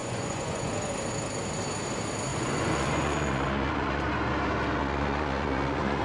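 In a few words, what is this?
aircraft engine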